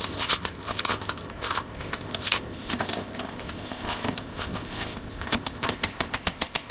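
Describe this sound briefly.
Flour bag crinkling as it is opened and tipped to pour pasta flour into a stainless steel bowl, over a steady low hum.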